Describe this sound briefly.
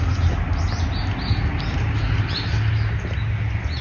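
Small birds chirping in short high bursts, in several spells, over a steady low hum. Faint clicks of cats eating from bowls come through in between.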